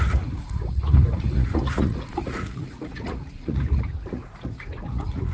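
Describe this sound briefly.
Wind buffeting the microphone and waves slapping against a small fishing boat's hull, swelling and easing in gusts, with a few sharp knocks.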